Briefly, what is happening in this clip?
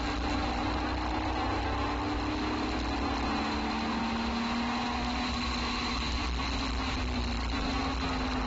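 Aston Martin DBR1 tribute racing car's engine at speed, very loud, the revs rising and falling repeatedly as the car is driven through the bends, over a constant low rumble of wind on the onboard microphone.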